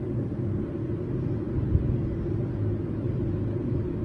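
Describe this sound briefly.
Bass speakers driven by a Victor PS-A300 power amplifier playing deep bass during a listening test, heard as a steady low rumble with almost nothing above the low range.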